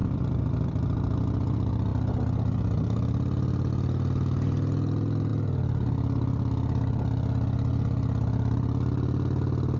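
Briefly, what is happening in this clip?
Motorcycle engine running at low revs close to idle, with a few brief small rises and dips in engine speed as the throttle is worked during slow-speed riding.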